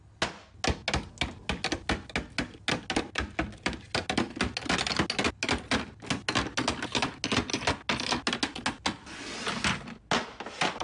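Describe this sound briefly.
Glass and plastic foundation bottles clacking and clinking as they are handled, knocked together and set into a clear plastic organizer: a quick, irregular run of small knocks and taps with a few brief breaks.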